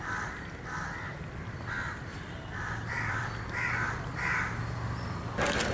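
Crows cawing over and over, about two caws a second, the caws louder around the middle. Shortly before the end a loud rough noise cuts in.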